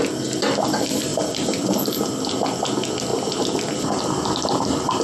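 Thick, creamy masala gravy with paneer coming to a boil in a kadai, bubbles popping irregularly with many small plops.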